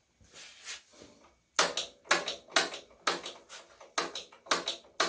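Sharp metallic clacks with a short ring, about two a second, from the mechanism of an International LB hit-and-miss engine as it is worked by hand. Softer handling noises come first, and the clacks begin about one and a half seconds in.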